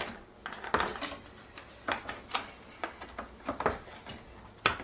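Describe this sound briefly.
Hard plastic parts of a dishwasher control panel and door clicking, tapping and rattling as they are handled and fitted together by hand.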